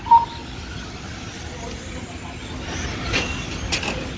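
Radio-control race trucks running around the track under a steady background noise, with a short high beep about a third of a second in and a few sharp clicks about three to four seconds in.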